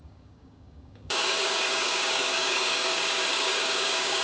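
Countertop blender switched on about a second in, starting suddenly and then running steadily at full speed, grinding a dry mix of grain and flakes into powder.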